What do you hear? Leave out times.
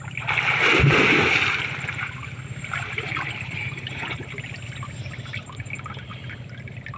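Water splashing and sloshing against a small wooden boat's hull in three bouts, each with a sharp thump, over a steady low hum.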